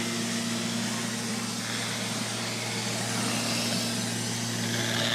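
Neato robot vacuum running steadily, its motor and brushes giving a constant hum with a hiss over it.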